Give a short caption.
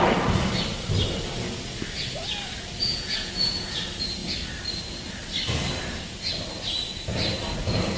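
Small birds chirping repeatedly, with scattered knocks and scuffling noises.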